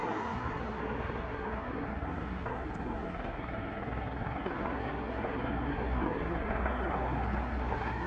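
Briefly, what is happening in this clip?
Bell Boeing CV-22 Osprey tiltrotor hovering with its proprotors tilted upright.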